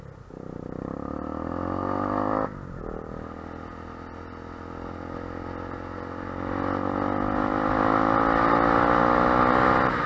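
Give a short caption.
Yuki SM 125 motorcycle's single-cylinder engine through an aftermarket Motomachos exhaust end can, pulling away and revving up through the gears.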